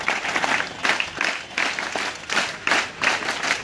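A large crowd clapping, many hands at once, the claps coming in repeated louder pulses.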